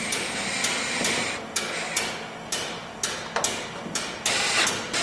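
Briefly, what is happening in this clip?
Clicks and light knocks of hands and tools fitting the plastic fuel-filler bezel into a pickup truck's fuel door opening.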